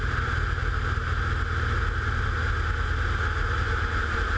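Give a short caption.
Piston engine and propeller of an American Champion Scout bush plane running steadily at power as it climbs away low over the beach.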